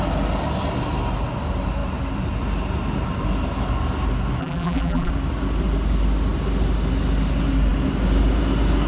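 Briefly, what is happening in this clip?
Electric passenger train running past at close range.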